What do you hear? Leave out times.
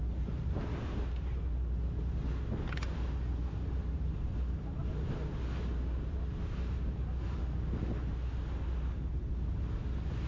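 Tour boat's engine running steadily at cruising speed, a low drone under the rush of water along the hull, with wind buffeting the microphone.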